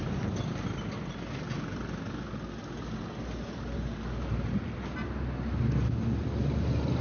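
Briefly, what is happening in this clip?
Road traffic: vehicle engines running by as a steady low rumble.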